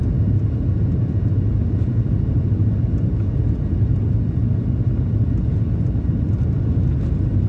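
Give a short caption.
Jet airliner's engines and rolling rumble heard from a cabin seat over the wing as the plane moves along the runway: a loud, steady, deep rumble.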